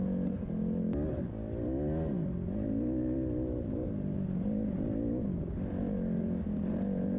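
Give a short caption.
Off-road vehicle engine running under way on a sandy dirt trail.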